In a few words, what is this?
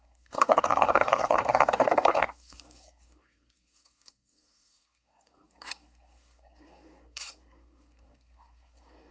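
blowing bubbles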